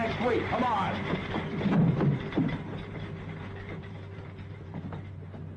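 A man's voice in short, unintelligible exclamations during the first second or so, then quieter background with a steady hum and a faint held tone.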